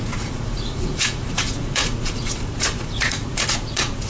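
A deck of oracle cards being shuffled by hand, with about ten sharp, irregular card snaps.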